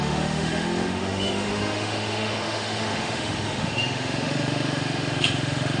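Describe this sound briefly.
A motor vehicle's engine running.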